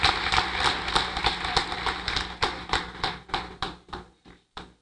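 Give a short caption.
Audience applauding.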